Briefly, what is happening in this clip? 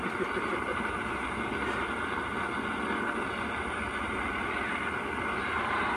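Gas grill burner running steadily, a constant hiss under a sausage cooking on the grate.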